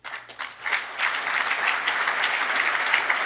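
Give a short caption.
Audience applauding.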